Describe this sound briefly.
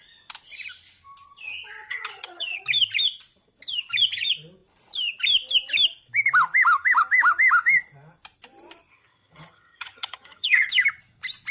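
White-rumped shama (murai batu) singing. Soft, varied warbles and clicks give way to loud bursts of rapid, repeated whistled notes.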